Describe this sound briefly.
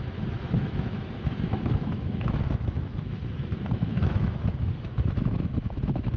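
Car on the move: a steady low rumble of road and engine noise.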